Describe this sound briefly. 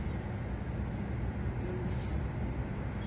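Steady low rumbling background noise.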